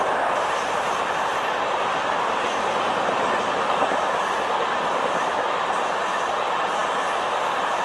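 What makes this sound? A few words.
passenger train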